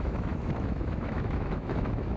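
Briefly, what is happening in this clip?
Loud, steady wind buffeting a microphone held out of a moving passenger train's window, over the rumble of the train running on the rails.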